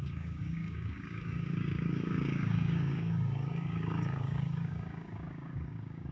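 Low rumble of a passing motor vehicle, building to its loudest around the middle and fading away.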